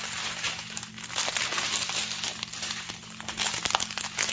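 Small clear plastic bags of diamond painting drills crinkling and rustling as they are handled and pulled apart.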